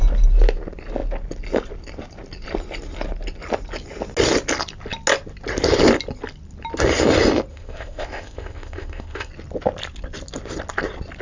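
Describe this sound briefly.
Close-miked chewing and biting of noodles and meat, with wet mouth clicks.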